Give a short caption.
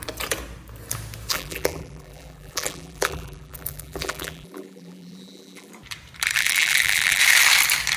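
Hands squishing slime, with sharp wet clicks and pops.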